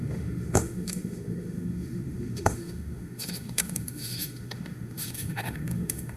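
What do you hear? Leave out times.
An Ecuadorian land hermit crab's shell and legs clicking and scraping against an empty shell as it works a shell change: a few sharp clicks and short bouts of light scratching, over a steady low hum.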